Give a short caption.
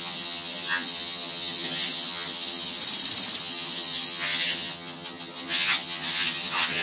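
Lawn sprinkler spraying water.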